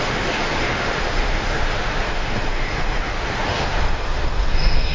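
Outdoor wind noise rushing on the microphone and through the trees, getting louder in the second half, with a few short bird chirps over it.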